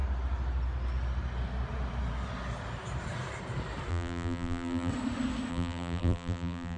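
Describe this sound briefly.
A motor vehicle passing on the street.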